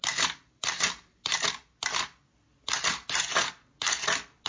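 Small geared electric motor of a model-car single-hop kit whirring in short bursts as the push-button switch is tapped, jerking the model lowrider's front end up and letting it drop. About ten bursts, roughly two a second, unevenly spaced.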